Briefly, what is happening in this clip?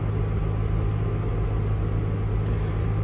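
Steady low hum with a faint hiss above it, unchanging throughout: the recording's background noise, with no other sound.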